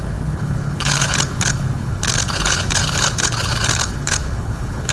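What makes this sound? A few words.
camera shutter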